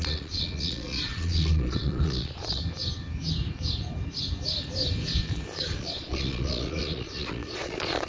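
A small bird calling faintly in a steady run of short, high chirps, about three a second, over a low rumble.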